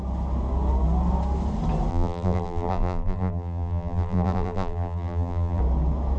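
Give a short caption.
Komatsu PC160 excavator's diesel engine and hydraulics running steadily under load as the boom and bucket dig, heard from inside the cab.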